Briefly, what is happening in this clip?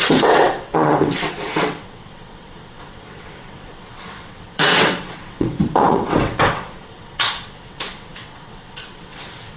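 Ball-peen hammer striking something hard. A few separate blows come first.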